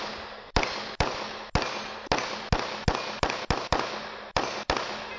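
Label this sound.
pistol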